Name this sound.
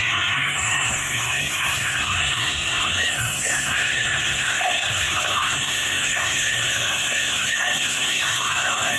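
waterfall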